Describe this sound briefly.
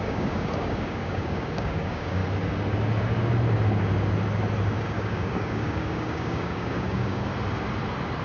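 Alco diesel locomotives passing close by, their engines running loud and steady under the noise of wheels on rail.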